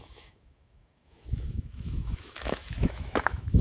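Handling noise and footsteps as the phone is carried round the motorbike: near silence at first, then from about a second and a half in a run of faint, irregular soft knocks and rustles.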